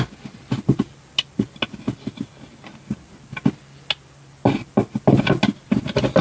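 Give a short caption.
Handmade wooden puzzle box with tilt latches being handled, closed and tilted on a wooden table: irregular sharp clicks and knocks of wood on wood.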